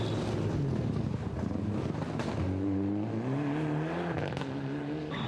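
Mitsubishi Lancer Evolution rally car's turbocharged four-cylinder engine driven hard past at close range, its revs rising and falling through gear changes, with a few sharp pops. A high steady whistle sounds near the start and again in the second half.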